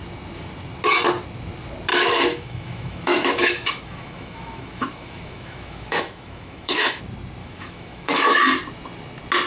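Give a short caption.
Metal spatula scraping and stirring a cooked cabbage, corn and ground-meat filling around a metal wok, in about eight separate short scrapes.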